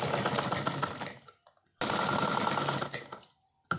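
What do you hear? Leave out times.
Domestic sewing machine stitching a seam with a rapid, even clatter.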